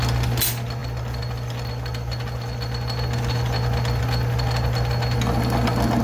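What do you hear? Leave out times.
Atlas metal lathe running steadily under power with a steady hum.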